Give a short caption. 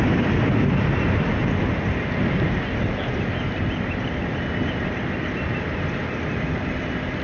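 A steady engine rumble mixed with wind buffeting the microphone, swelling and easing unevenly.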